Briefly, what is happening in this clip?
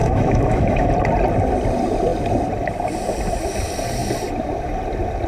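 Scuba breathing heard underwater: a short hiss from the regulator on each inhalation.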